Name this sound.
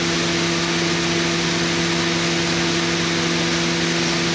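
machine hum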